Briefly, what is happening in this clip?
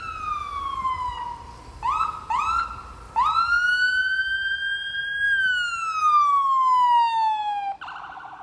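Emergency vehicle siren wailing over street traffic noise: three long rising-and-falling wails with two short quick whoops between the last two, getting louder.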